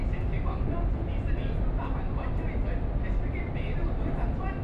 左營區祥和里, Kaohsiung City - in the MRT
Kaohsiung Mass Rapid Transit, from World Games station to Zuoying